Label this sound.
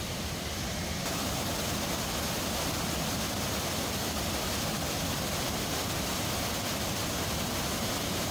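waterfall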